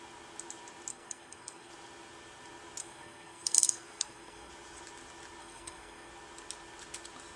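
Light clicks and rattles of ESC wires and their connectors being handled, with a louder cluster of clicks about three and a half seconds in.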